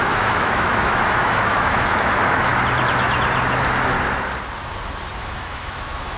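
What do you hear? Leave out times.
Steady rushing roar of nearby interstate traffic.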